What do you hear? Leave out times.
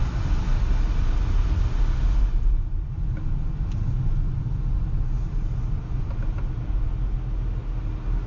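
Steady road and engine rumble inside a moving car's cabin.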